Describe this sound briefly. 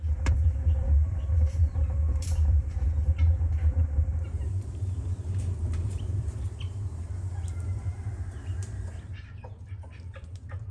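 Brushwood fire blazing in a brick pit oven.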